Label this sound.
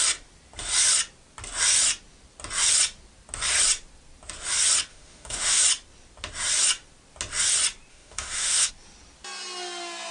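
razor sharpening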